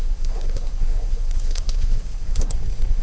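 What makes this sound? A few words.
computer keyboard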